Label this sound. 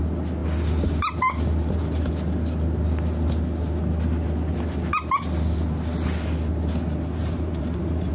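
puppy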